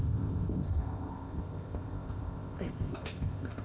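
A steady low rumble, loudest in the first second, with a few short faint scratches of a marker writing on a whiteboard about three seconds in.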